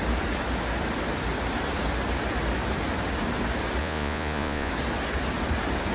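Steady low outdoor rumble with faint, brief bird chirps every second or two.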